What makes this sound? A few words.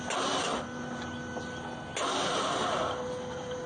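key switch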